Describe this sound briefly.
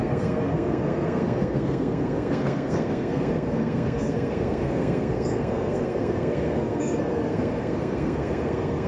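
Ride noise inside a Moscow Metro 81-775/776/777 "Moskva 2020" train car running at steady speed between stations: a loud, even rumble of wheels on rail, with short high wheel squeaks now and then.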